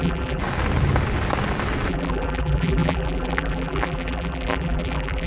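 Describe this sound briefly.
Steady rain falling.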